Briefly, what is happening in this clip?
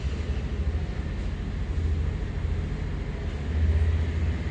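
A motorcycle engine idling steadily: a low, even running rumble with a fast flutter.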